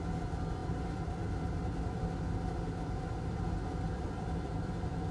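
Steady machine hum: a constant low drone with a fainter higher tone over a faint hiss, with no distinct clicks or knocks.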